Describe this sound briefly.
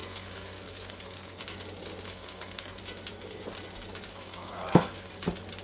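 Hot chicken fat sizzling and crackling in the open Ninja Foodi Grill's crisper basket just after the wings are lifted out.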